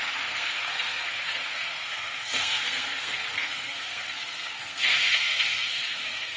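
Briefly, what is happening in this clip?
Marinated rohu fish pieces sizzling in hot oil in a kadhai.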